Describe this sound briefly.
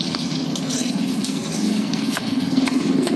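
Steady sizzle of frying oil, with scattered taps of a cleaver on a wooden cutting board.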